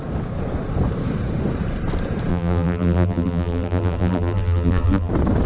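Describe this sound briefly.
Wind buffeting the microphone of a camera on a moving Vespa Sprint scooter.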